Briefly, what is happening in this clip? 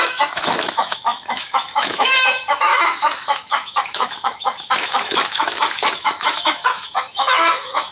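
Farmed frogs croaking.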